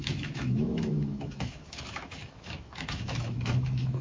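Cat's claws raking a sisal scratching post: a rapid, irregular run of faint dry scratches and ticks. A short, low vocal sound rises and falls about a second in.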